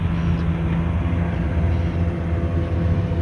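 Steady low engine drone with a constant pitch, unchanging throughout.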